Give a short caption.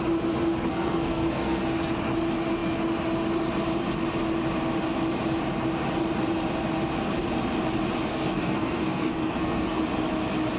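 Bus engine and road noise heard from inside the driver's cab while cruising on the highway: a loud, steady drone with a strong hum that sinks very slightly in pitch, over a constant rush of noise.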